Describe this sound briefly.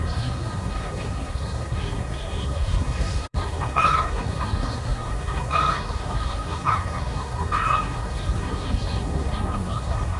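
Chickens clucking in short repeated calls over a steady low rumble.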